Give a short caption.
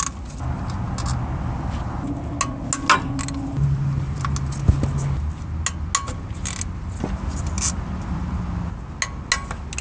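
Scattered metallic clicks and clinks, about a dozen at irregular intervals, of a ratchet, socket extension and steel bolts as the 10 mm oil pan bolts are loosened and taken out.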